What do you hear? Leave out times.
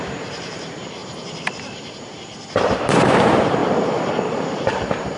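Aerial fireworks shells bursting.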